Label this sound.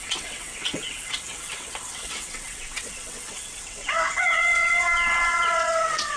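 rooster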